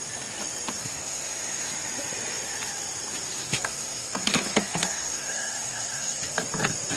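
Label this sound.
sprayer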